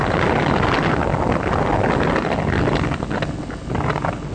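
Speedboat running at speed across open water: the motor's drone mixed with rushing water and wind buffeting the microphone, easing a little over the last second or so.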